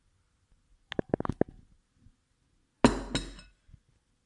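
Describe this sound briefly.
Metal fork clinking against a ceramic bowl: a small click.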